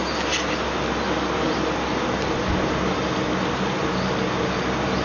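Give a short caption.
Steady outdoor background hiss with a low hum.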